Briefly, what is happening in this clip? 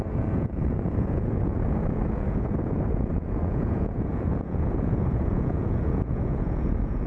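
BMW S1000R inline-four engine running at road speed under heavy wind rush over the microphone.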